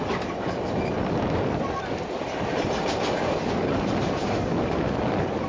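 Narrow-gauge train running at speed behind a Px48 steam locomotive, heard from the carriage: a steady rolling noise with the clickety-clack of the wheels over the rail joints.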